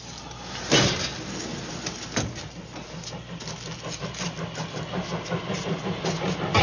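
A wooden lattice sliding door rattles shut with a loud clack about half a second in, then a smaller click. After that a low, steady engine hum builds up.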